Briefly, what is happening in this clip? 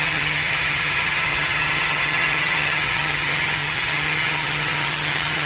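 Vehicle engine and road noise heard from inside the cab while driving: a steady, loud low drone whose pitch shifts slightly now and then.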